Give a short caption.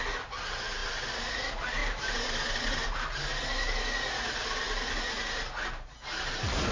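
Electric motor and gears of a 1983 Radio Shack off-road RC buggy running on a 2-cell LiPo, a rasping whine whose pitch rises and falls as it drives on a hardwood floor.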